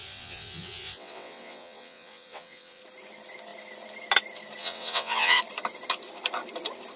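Chopped cabbage sizzling in hot oil in a frying pan, with scattered clicks and clacks of a wooden spoon stirring it against the pan. The sizzle drops quieter about half a second in.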